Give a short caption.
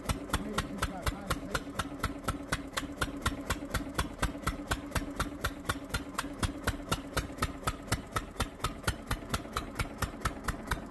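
Fairbanks-Morse Model Z 'dishpan' single-cylinder hit-and-miss stationary engine running.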